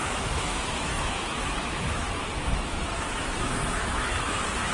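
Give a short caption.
Steady noise of heavy typhoon rain and wind, with city traffic on wet roads; gusts rumble against the microphone.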